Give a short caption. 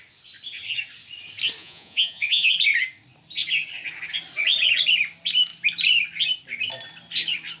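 Several caged songbirds chirping and singing in quick, repeated phrases, some calls overlapping.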